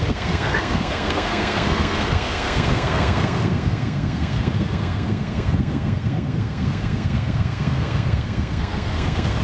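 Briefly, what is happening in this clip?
Small waves washing onto a pebble beach, with steady wind buffeting the microphone.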